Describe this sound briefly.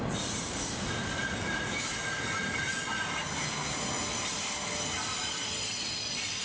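Double-stack container cars rolling past on a curve, their steel wheels squealing against the rails over a steady rumble.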